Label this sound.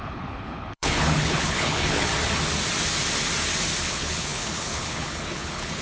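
wind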